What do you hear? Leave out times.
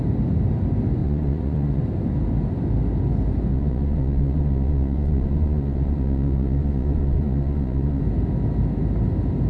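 Cabin noise inside an Airbus A320neo climbing after takeoff, heard from a window seat behind the wing: a steady, low-heavy rumble of engines and airflow with faint steady tones above it.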